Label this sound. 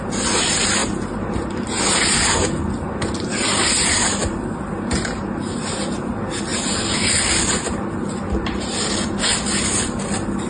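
soap cutting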